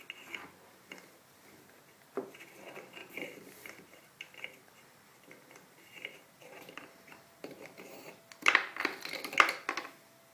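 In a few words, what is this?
parrot toy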